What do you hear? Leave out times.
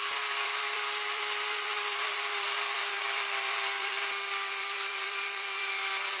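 A machete's rusty tang being ground on a belt sander, roughening the steel so glue will grip.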